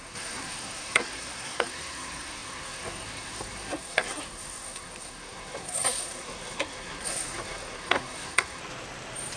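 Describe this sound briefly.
Kitchen knife chopping sundae and pork offal on a wooden cutting board: irregular sharp knocks of the blade striking the board, over a steady hum of street traffic.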